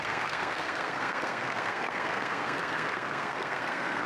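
Audience applauding, a steady dense clapping that carries on without a break.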